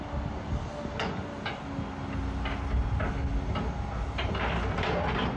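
Heavy diesel excavator working: a CAT 316E running with a steady low rumble and a faint hum as it swings its boom. Sharp clanks and knocks come thicker and louder near the end.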